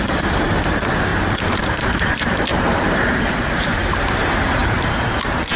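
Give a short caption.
Steady background hiss with a scatter of sharp clicks and ticks. They come singly and in quick runs.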